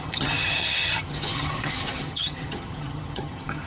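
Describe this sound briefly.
Clear plastic ruler being positioned on drawing paper.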